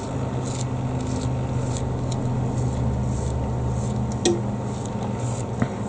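Thumb rubbing leftover adhesive off the polarizer film of an iPhone 7 LCD: faint, repeated scratchy rubbing strokes over a steady low hum. Two sharp clicks, one a little past halfway and one near the end.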